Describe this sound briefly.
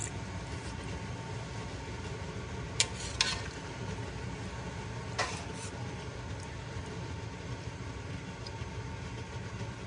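Food sizzling as it sautés in a pot while being stirred, with sharp clinks of the utensil against the pot.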